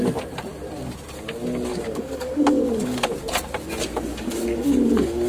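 Domestic pigeons cooing: a series of low, rolling coos that come every second or two, with scattered sharp clicks and knocks throughout.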